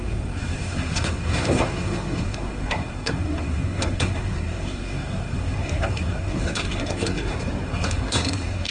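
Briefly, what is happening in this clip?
Scattered small clicks and taps of hands working on an opened laser printer's circuit board and plastic housing.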